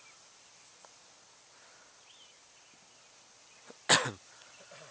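A person's short vocal sound, a single brief cough-like burst about four seconds in, over a quiet outdoor background.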